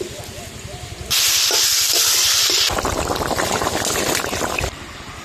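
Pieces of soya muitha dough frying in hot oil. A loud sizzle starts suddenly about a second in, eases to a softer crackle with small pops, and fades near the end.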